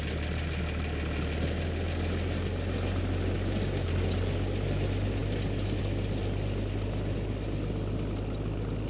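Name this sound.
tractor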